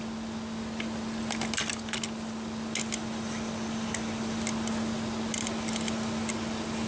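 Light, irregular plastic clicks and taps as a LEGO turntable plate carrying minifigures is turned by hand, with fingertips tapping the studded plastic.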